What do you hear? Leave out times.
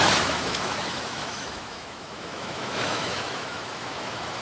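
Waves washing onto a shore.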